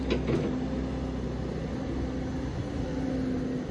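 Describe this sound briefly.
A large backhoe's diesel engine running steadily as the machine moves and levels earth, a constant pitched drone over low rumble.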